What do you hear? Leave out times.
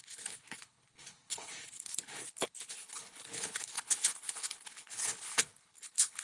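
Paper rustling and crinkling: journal pages are turned and a printed book-page envelope is handled and folded, making many short rustles and light clicks throughout.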